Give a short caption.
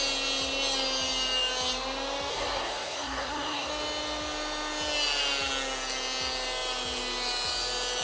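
Bosch GHO 26-82D electric planer, mounted upside down as a bench planer, running with a high whine while a wooden strip is fed across its cutter block, which throws off a hissing cut. The pitch sags under the load of each pass and recovers between passes.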